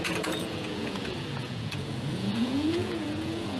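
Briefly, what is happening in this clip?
Hand tin snips cutting through a metal rain gutter: repeated sharp clicks of the blades biting the metal.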